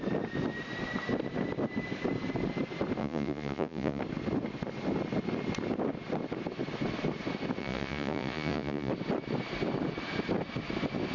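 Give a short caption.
Airbus A380's four Engine Alliance GP7200 turbofans running at taxi power.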